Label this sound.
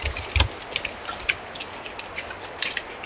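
bear claws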